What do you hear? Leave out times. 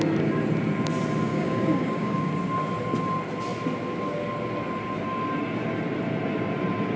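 Automatic tunnel car wash running: a steady mechanical roar of spraying water, motors and spinning cloth brushes and strip curtains slapping over a car.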